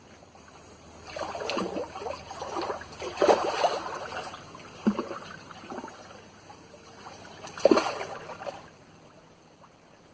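A large hooked dourado thrashing and splashing at the surface near the bank, in several separate bursts. The loudest splashes come about three and a half seconds in and again about seven and a half seconds in.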